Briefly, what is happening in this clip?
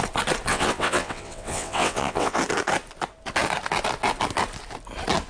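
Box cutter slicing and ripping open a woven plastic sack wrapped around a bale: a run of rapid, irregular crackling and scraping as the blade drags through the plastic weave.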